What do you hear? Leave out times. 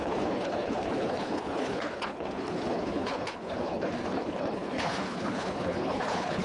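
Rail-laden flat wagons of a Robel track train rolling past, with a steady rolling rumble and irregular sharp metallic clacks and knocks from the wheels and running gear.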